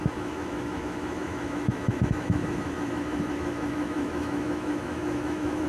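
KitchenAid stand mixer running on low, a steady motor hum, as the flour mixture goes into the pumpkin batter. A few soft knocks come near the start and again about two seconds in.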